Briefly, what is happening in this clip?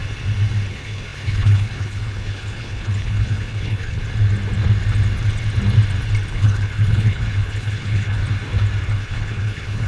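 Yamaha XMAX 250 scooter's single-cylinder four-stroke engine running steadily while riding at low speed: a low, even drone that swells and eases a little.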